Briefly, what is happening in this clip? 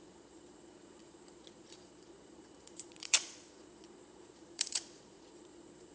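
Crisp lettuce leaves crackling as a hand sets them on a plate: a few faint ticks early on.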